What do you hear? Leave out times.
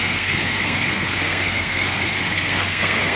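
High-pressure wand at a self-serve car wash spraying water onto a car's side and wheel.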